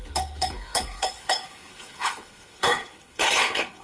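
Ceramic bowls and dishes clinking and knocking together: several short ringing clinks in the first second and a half, then a couple of louder knocks near the end.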